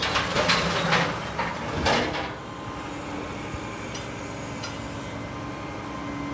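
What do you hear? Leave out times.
Mack LR diesel garbage truck.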